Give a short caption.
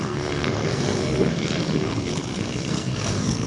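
Several pit bike engines revving up and down as the bikes race round the track, the pitch rising and falling with each turn.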